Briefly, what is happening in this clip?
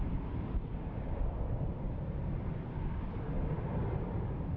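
Jet airliner's engines passing close by: a loud, steady low rumble that swells just as it begins and holds.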